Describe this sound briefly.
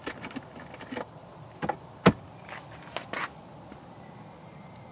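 Metal hand tools and a socket clinking and knocking at irregular intervals.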